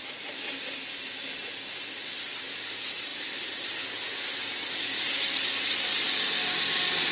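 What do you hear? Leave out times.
A freight train of enclosed autorack cars rolling past, a steady hissing rush of wheels on rail that fades somewhat.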